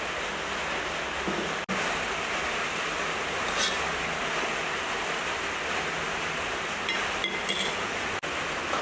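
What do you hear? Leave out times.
Water at a rolling boil in a steel cooking pot, a steady rushing noise.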